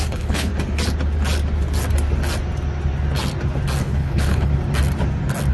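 Small hand ratchet with a T15 Torx bit clicking as it backs out the factory Torx screws on a pickup's wheel-well liner: a quick, uneven run of clicks.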